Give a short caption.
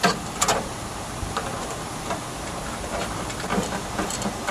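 Screws being turned into a stainless steel sheet-metal enclosure with a hand driver: scattered sharp metal clicks and light scrapes. A steady mechanical hum runs underneath.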